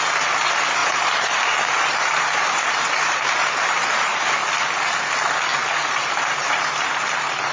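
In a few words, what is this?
applause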